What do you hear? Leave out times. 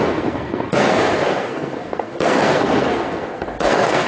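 Legend Fireworks 'Heavy Legend' multi-shot cake firing shot after shot, its colour bursts alternating with salute reports.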